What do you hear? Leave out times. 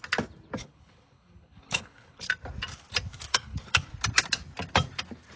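Irregular clicks, knocks and rattles of a Sea-Doo Spark's jet pump housing and its bolts and linkage being handled and worked loose by hand.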